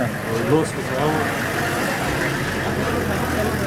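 A 4x4 vehicle's engine idling steadily, with men's voices over it in the first second or so.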